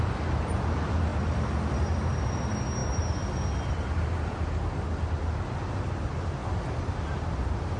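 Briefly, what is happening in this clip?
City street traffic: a steady rumble of passing cars and trams.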